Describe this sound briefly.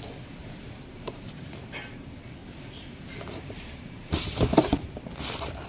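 Hands handling a plastic protein-powder tub.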